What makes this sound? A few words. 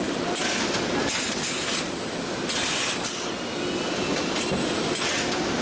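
conveyor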